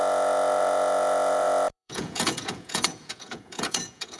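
Portable air compressor running with a steady hum as it pumps up an off-road tyre through its hose, cutting off abruptly about two seconds in. Then comes a run of irregular clicks and knocks.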